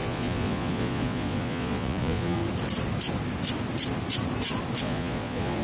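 A dog's claws clicking and scraping on stone paving tiles as it paws at a caterpillar: about seven sharp clicks, roughly three a second, between about three and five seconds in.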